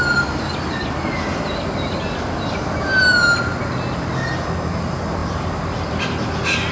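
Birds calling over a steady low background rumble of outdoor ambience: short falling whistles and chirps, the loudest a falling whistle about three and a half seconds in, and a quick run of repeated calls near the end.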